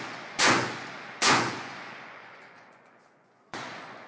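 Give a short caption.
Czech Small Arms VZ-58 Sporter semi-automatic rifle in 7.62×39mm firing ten shots in two strings of five.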